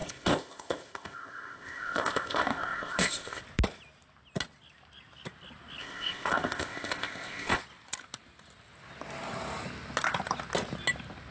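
A large knife blade striking husked coconuts and cracking their shells open. The sharp knocks come irregularly, some in quick runs of two or three.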